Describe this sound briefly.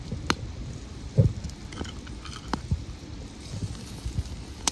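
Wood campfire crackling.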